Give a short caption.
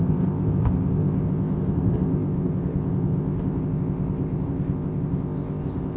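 Steady cabin noise of an Airbus A350-900 in flight: an even low rumble of engines and airflow through the fuselage.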